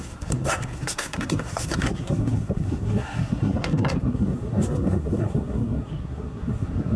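Sharp plastic clicks and rattles as the engine-bay fuse box cover of a Nissan Note is unclipped and lifted off, in two clusters, the first about half a second in and the second around the middle, over a steady low rumble.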